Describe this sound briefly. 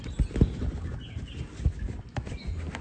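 A cat shifting and pawing about inside a fabric play tunnel.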